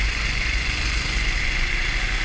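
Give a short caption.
Racing kart's engine running at speed, loud and steady, heard through the kart's onboard microphone along with wind and track noise.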